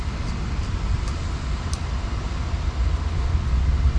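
Low, steady rumble of outdoor background noise, with a couple of faint ticks.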